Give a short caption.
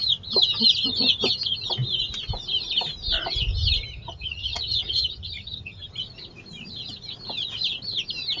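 A brood of newly hatched Kadaknath chicks peeping continuously: a dense, high-pitched chorus of short, falling cheeps.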